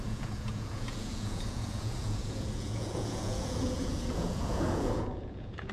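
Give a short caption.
Doppelmayr high-speed detachable quad chairlift heard from the chair. First comes the steady rumble and whir of the terminal machinery as the chair runs out of the station.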